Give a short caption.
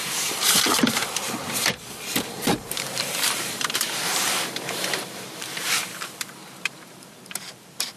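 Handling noises in a car's cabin: the owner's manual in its plastic wallet rustling, with a run of sharp clicks and knocks.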